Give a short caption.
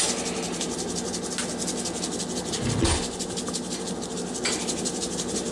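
Seasoning shaken from a spice shaker onto fish fillets: faint rubbing and tapping.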